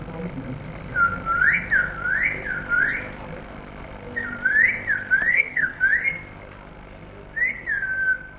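Whistling in short swooping notes, each dipping and rising in pitch. They come in bursts of two to four with short pauses between, and a single falling note past the middle.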